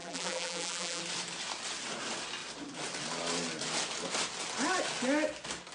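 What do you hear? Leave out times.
Crinkling of plastic snack-chip bags and the rattle of crunchy chips being shaken out of them into glass dishes, a dense crackle throughout.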